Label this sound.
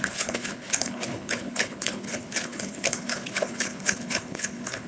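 fork and bowl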